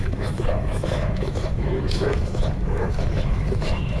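Close-miked eating sounds: chewing and lip smacking with scattered small clicks, over a steady low hum.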